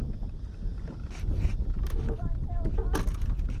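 Wind buffeting an action camera's microphone in a steady low rumble, with a few sharp clicks and knocks scattered through it.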